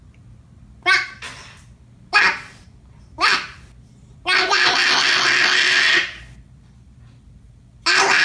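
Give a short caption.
A toddler's vocalizing and laughter.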